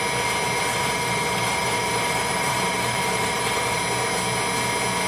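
Permanent-magnet generator and its drive motor running steadily under electrical load, a constant mechanical whine with several high steady tones over a pulsing hum.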